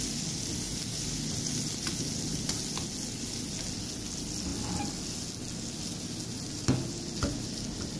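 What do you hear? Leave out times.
Chopped onions sizzling in hot oil in an aluminium frying pan, stirred with a wooden spatula, with a few knocks of the spatula against the pan in the later part.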